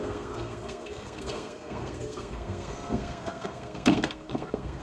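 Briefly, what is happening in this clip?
Water rushing and gurgling through a kitchen sink's drain pipes.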